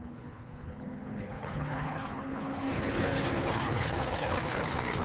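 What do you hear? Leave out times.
Škoda 130 LR racing car's four-cylinder engine running hard around the circuit, swelling louder and fading as it passes.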